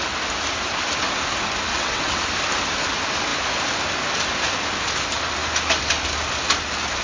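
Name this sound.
rain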